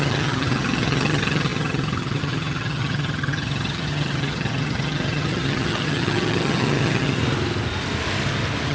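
Steady street traffic noise, with motorbike engines running past.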